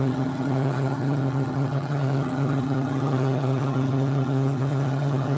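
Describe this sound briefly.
Turboprop airliner heard from inside the cabin on landing.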